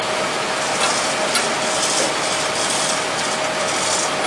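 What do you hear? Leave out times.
A machine runs steadily with a constant hum, while a ring-type pipe cutter clamped on a 20-inch steel pipeline is cranked around the pipe, giving short scraping and clicking bursts at intervals.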